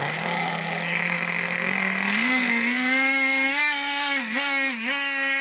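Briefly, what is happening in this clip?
Small nitro glow engine of a Thunder Tiger SSK RC monster truck running on the bench.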